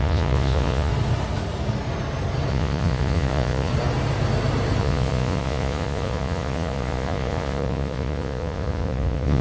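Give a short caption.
Engine and road noise heard from inside a moving truck's cab.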